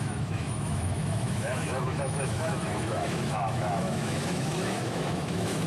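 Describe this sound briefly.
Several demolition derby cars' engines running and revving together.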